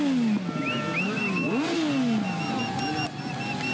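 Several motorcycle engines revving together, their pitches climbing and dropping in overlapping waves, with a sharp crack right at the start.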